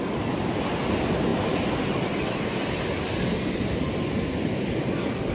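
Surf washing up on a sandy beach, heard as a steady rumbling noise.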